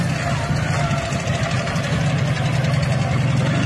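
A motorcycle engine, the vehicle draped in camouflage netting, running steadily as it drives toward the listener. It is a faint, even hum that slowly grows louder as it comes nearer.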